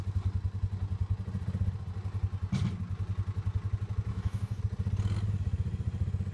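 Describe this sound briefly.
Engines running steadily during a chain tow of a utility vehicle stuck in mud by a loader tractor.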